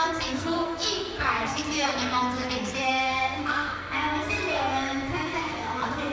Taipei Expo Park - SoundWlak
Holiday Bazaar, Sony PCM D50 + Soundman OKM II